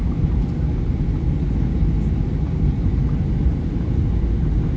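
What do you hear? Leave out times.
Steady low rumble of an airliner's cabin noise, its engines and airflow heard from inside the cabin on final approach, with no change in level throughout.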